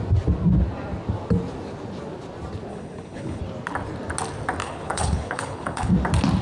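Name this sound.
table tennis ball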